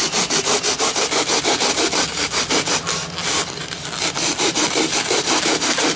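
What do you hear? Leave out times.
A bare hacksaw blade, held in the hand, sawing back and forth along the edge of a block of expanded polystyrene bead foam, scoring a groove to slice off a sheet.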